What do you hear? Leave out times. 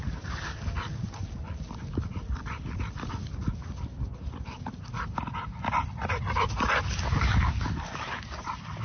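XL American Bully dog panting with its tongue out.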